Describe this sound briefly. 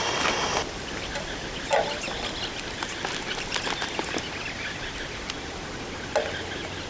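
Scattered light clicks and knocks over a steady background hiss.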